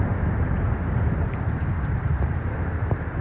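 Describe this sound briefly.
Loud, steady noise of interstate highway traffic crossing the twin bridges overhead, heard from beneath the decks.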